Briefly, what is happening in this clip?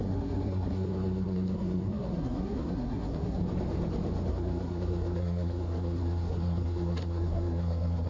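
Helicopter engine and rotor running, heard from inside the cabin.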